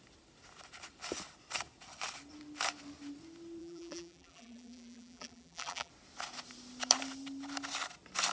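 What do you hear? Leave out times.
Plastic shape-mod 3x3 puzzle cube being turned by hand: irregular clicks and clacks as its layers are twisted and snap into place. A faint low hum comes and goes behind it.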